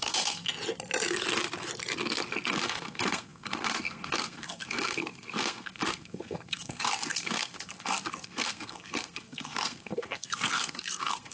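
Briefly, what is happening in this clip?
Close-miked biting and chewing of strawberry tanghulu: the hard candied-sugar shell over fresh strawberries cracks and crunches in dense, irregular sharp strokes.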